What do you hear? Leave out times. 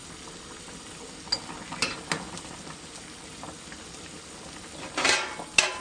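Beef broth at a rolling boil in a stainless steel pot. Scattered clinks of a metal ladle against the pot run through it.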